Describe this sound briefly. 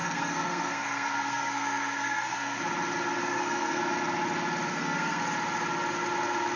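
Fanuc Tape Center Model D CNC mill running with an end mill cutting steel, its spindle giving a steady whine.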